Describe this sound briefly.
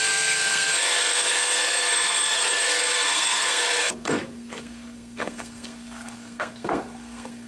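Sawing 3/4-inch plywood.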